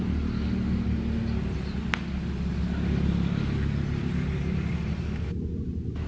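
Diesel locomotive engine running with a steady low rumble. A single sharp click about two seconds in.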